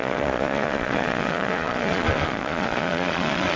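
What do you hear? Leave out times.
Small propeller engines running. First the Air Command gyrocopter's engine and propeller drone, falling in pitch as it is throttled back.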